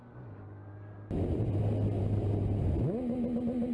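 Motorcycle engine running steadily from the rider's own bike, then after about a second the sound jumps much louder with wind rushing over the microphone. Near the end the engine note climbs sharply and holds high as the bike accelerates.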